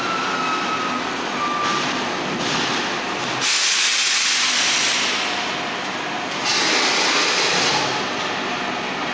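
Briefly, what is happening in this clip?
Thermoforming machine running through its cycle.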